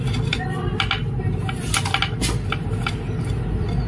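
Hands working macrame cord into knots: faint handling rustle with a few light clicks, one about a second in and a cluster around two seconds in, over a steady low hum.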